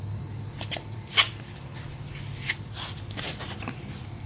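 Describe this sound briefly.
A dog barking a few times in short, sharp calls.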